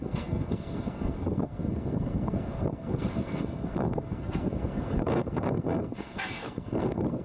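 Diesel locomotive running close by while it is coupled to a passenger car, a dense steady rumble with scattered metallic knocks from the couplers and two short hisses of air.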